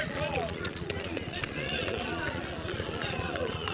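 Indistinct chatter of several people talking at once, overlapping voices with no single clear speaker, with scattered light clicks.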